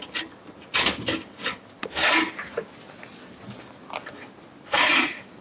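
Metal expansion-slot covers on the back of a PC case being pulled out by hand: a few sharp metallic clicks and scrapes, the loudest about five seconds in.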